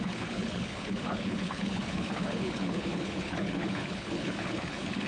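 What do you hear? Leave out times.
Steady running noise of a hand-pushed thermoplastic road-marking machine laying a stripe, its gas-heated screed box and wheels on asphalt giving a constant hum under an even hiss.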